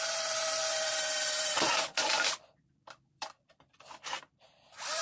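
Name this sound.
power drill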